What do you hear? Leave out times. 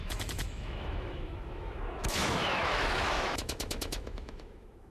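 Battle sounds from an ambush: repeated short bursts of rapid automatic gunfire over a heavy low rumble.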